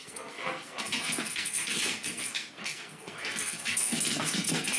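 Boxer dog scrambling about on a hard kitchen floor, claws clicking and scrabbling irregularly, with small dog sounds mixed in.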